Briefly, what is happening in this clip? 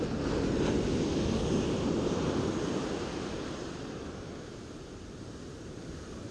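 Ocean surf breaking and washing up the beach, with wind buffeting the microphone.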